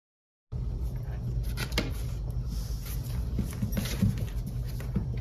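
About a second of silence, then a steady low hum under scattered light taps and knocks: a cat's paws batting a small fabric catnip mouse across a hardwood floor, with one sharper knock about three and a half seconds in.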